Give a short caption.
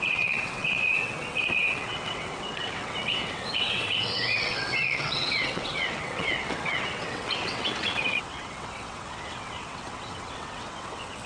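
Wild birds singing, a busy run of short chirps and trills.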